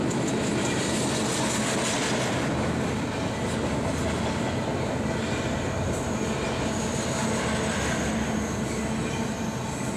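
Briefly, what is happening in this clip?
Double-stack container freight train rolling past at close range, a steady loud rumble of steel wheels running on the rails.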